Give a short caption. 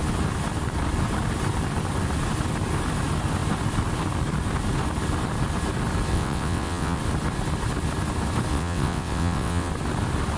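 Motorboat engine running steadily under way, with wind noise on the microphone.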